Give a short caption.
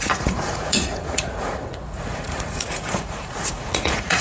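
Scattered metallic clinks and taps of a hand ratchet and socket knocking against bolts.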